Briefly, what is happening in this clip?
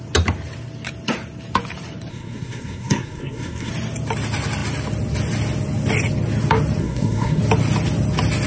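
Butcher's boning knife cutting a lamb shoulder, clicking and knocking against the wooden chopping block and bone in a run of short sharp strokes.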